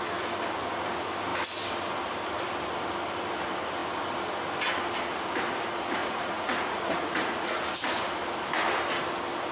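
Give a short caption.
Pneumatic pop-rivet guns pulling blind aluminium rivets into the wing ribs and spar.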